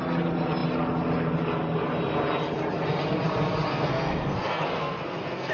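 A steady low engine drone with a constant pitch, weakening about four and a half seconds in, over faint background voices.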